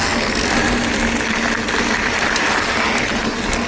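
Mountain bike climbing a dirt trail: tyres rolling over gravel with scattered small clicks and ticks, a steady low hum, and wind rumbling on the helmet camera's microphone.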